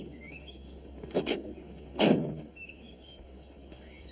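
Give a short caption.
Birds chirping over a steady outdoor background hum, broken by three sharp knocks.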